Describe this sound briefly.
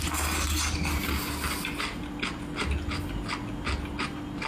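A person crunching and chewing soy-sauce-marinated cucumber strips: a run of quick crisp crunches with wet mouth sounds, and a few louder bites.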